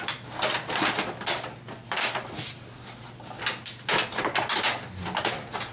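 Aluminium foil crinkling and disposable aluminium pans clattering as foil is pressed down over trays of barbecued meat: a run of irregular, sharp crackles.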